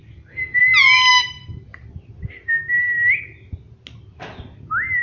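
Indian ringneck parakeet giving a short sharp call, then a series of whistled notes. One long whistle has a falling slide, one level whistle rises at its end, and a rising whistle comes near the end.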